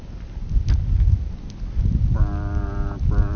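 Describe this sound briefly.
Wind rumbling on the microphone with a few faint crackles.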